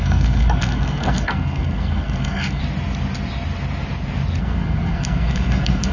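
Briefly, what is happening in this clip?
Cardboard earbud box and its plastic wrapping being handled: the box slid out of its sleeve, with scattered light clicks and short rustles over a steady low rumble.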